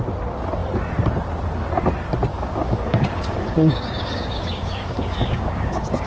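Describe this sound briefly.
Knapsack sprayer at work spraying a bare apple tree.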